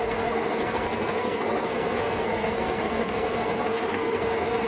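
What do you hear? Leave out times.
Metal lathe running, its motor and headstock gearing giving a steady whine as it spins a workpiece held between centers.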